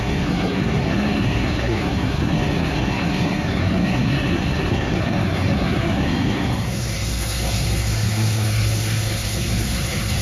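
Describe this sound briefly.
A 5-axis CNC machining center running while it mills a mold core with a small end mill: a steady machine hum with a hiss and a few steady low tones.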